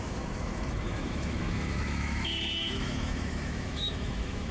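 Dust-storm wind rumbling over the microphone, with street traffic, while riding along a city road. About two and a half seconds in, a vehicle horn gives one short toot.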